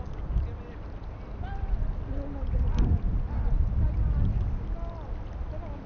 20211010 RiuBesòsGespaPontStaColoma Traffic Humans Voices Noisy Complex
Urban Ambience Recording at Besòs River by Santa Coloma bridge, grass field with teenagers playing, Barcelona, October 2021. Using a Zoom H-1 Recorder.
Complex, Humans, Noisy, Traffic, Voices